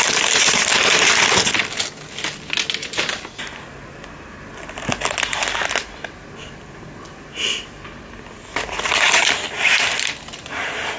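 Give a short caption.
Plastic gift bag and cellophane wrappers crinkling and rustling as they are handled and opened. It comes in several loud bursts.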